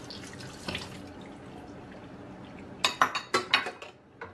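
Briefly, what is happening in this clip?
Tap water running into a kitchen sink as dishes are rinsed.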